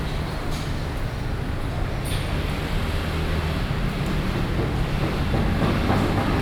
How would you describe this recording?
walking in the Street, traffic sound